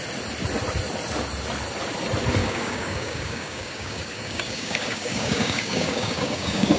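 Water lapping and splashing against the hull of a small wooden outrigger boat, a steady rough hiss with a few small knocks and splashes, the sharpest near the end.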